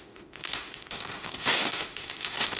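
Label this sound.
card pack wrapper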